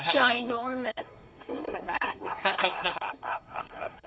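People talking and laughing; the laughter comes near the end.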